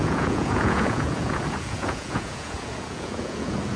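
Gusty storm wind buffeting the microphone over heavy surf breaking and washing across a seawall. The gusts are strongest in the first second or two and then ease.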